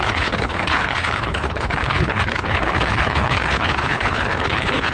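Wind rushing over a microphone held outside the window of a moving car, with the car's tyre and road rumble underneath; a steady rush.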